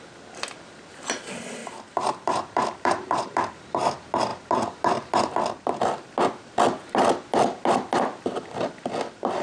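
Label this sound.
hand scraper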